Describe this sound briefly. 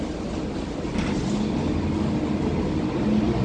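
Mercedes-Benz OC500LE city bus heard from inside the passenger cabin.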